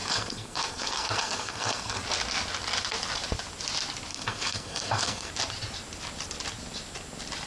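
Thin clear plastic bag crinkling and rustling faintly in many small irregular crackles as a cat noses and paws at it and a kitten shifts inside. One sharper click comes about three seconds in.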